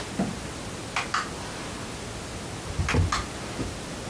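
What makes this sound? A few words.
camera shutter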